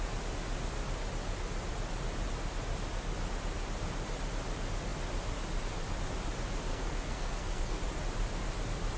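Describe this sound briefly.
Waterfall rushing steadily: an even, dense water noise across the range with a heavy deep rumble underneath.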